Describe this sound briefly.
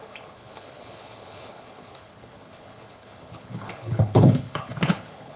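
Olive oil being poured into a non-stick frying pan, faint.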